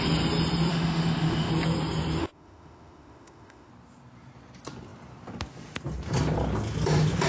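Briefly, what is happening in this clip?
Electric-converted Yerf-Dog Spiderbox go-kart driving.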